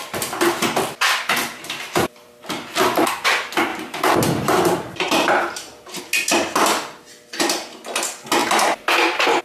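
Steel bar clamps clanking and clinking as they are hung on a wooden wall rack: many irregular metal knocks of the clamps against the wood and against each other.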